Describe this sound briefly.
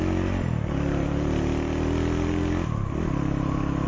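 Motorcycle engine pulling under acceleration.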